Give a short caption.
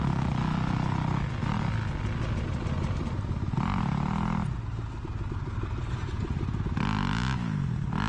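Dirt bike engine under way on a single-track trail, its revs rising and falling constantly as the throttle is worked, loud and close.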